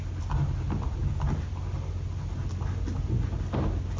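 A pen writing by hand: faint, short, irregular strokes of the tip as a word is written out, over a low steady hum.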